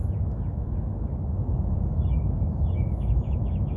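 Outdoor ambience: a steady low rumble, with a small bird chirping a quick run of short, slightly falling notes in the second half.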